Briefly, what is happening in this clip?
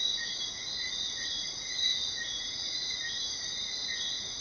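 Steady night-time chorus of crickets and other insects: dense, finely pulsing trilling layered at several high pitches, unbroken throughout.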